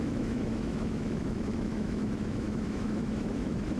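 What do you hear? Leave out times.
Kawasaki ZX12R's inline-four engine running at road speed under a heavy rush of wind over the microphone.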